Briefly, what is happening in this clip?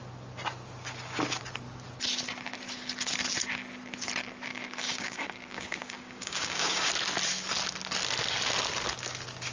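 Cardboard box being unpacked.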